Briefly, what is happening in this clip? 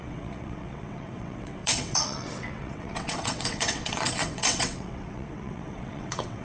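Light clicks and taps from makeup products and tools being handled on a table.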